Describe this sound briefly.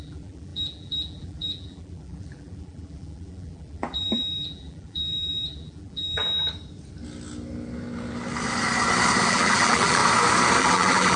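Pampered Chef Deluxe Cooking Blender: a quick run of short high beeps as its dial is turned to sauce mode.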